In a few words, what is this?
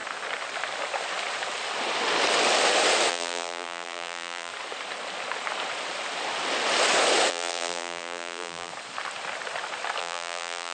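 sea waves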